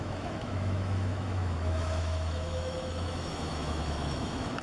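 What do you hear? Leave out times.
NYC subway train running on an elevated steel structure, heard over city traffic noise.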